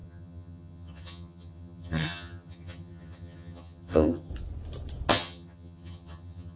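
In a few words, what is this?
crab shell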